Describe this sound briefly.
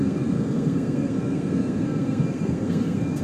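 Airbus A319's jet engines heard from inside the cabin, spooling up to takeoff thrust.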